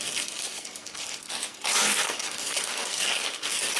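Crinkling and rustling of a hardware parts packet being rummaged through in search of lock washers, louder about two seconds in.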